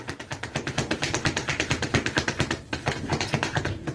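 A deck of tarot cards being shuffled by hand: a fast run of crisp clicks, about ten a second, with a brief break about three seconds in.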